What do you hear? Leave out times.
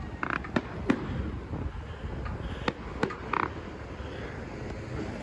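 Distant aerial fireworks bursting.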